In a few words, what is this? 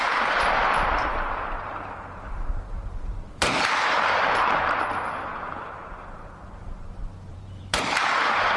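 rifle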